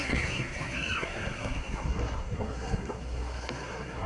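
Sportfishing boat's engine running with a steady low hum, with wind on the microphone. A few sharp knocks are heard, the loudest about a third of a second in, and a brief wavering high-pitched sound comes in the first second.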